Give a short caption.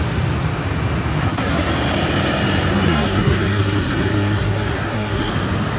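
Street traffic: a steady wash of passing vehicles with engine hum.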